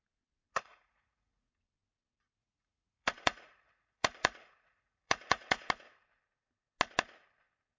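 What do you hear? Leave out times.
AR-15-style rifle firing thirteen shots.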